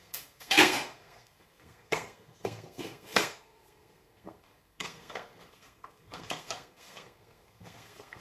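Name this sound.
handling noise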